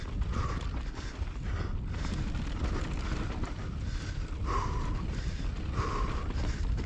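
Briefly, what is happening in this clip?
Mountain bike being ridden hard down a rough, loose dirt trail: tyres on dirt and the bike rattling, under a steady rush of noise. Over it the rider is breathing hard.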